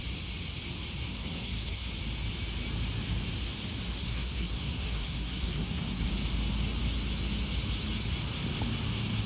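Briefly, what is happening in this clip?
Steady outdoor background noise.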